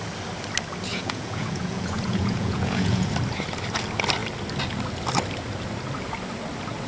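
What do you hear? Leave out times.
Mountain creek water running over rocks: a steady rushing noise, with a few light clicks from the camera being handled.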